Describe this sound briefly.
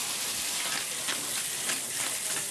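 Water from a hand-held hose spray nozzle rinsing seafood pieces in a plastic colander.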